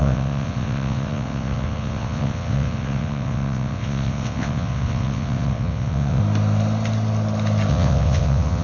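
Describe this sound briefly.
Diesel engine of a feller buncher running hard under load, its pitch sagging and recovering several times as it works.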